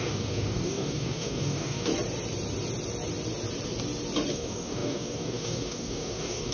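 Gas stove burner flame hissing steadily under long eggplants roasting directly on the grate, their charring skins sizzling, with a few faint crackles.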